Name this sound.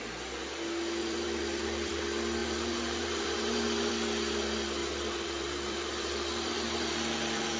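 vacuum cleaner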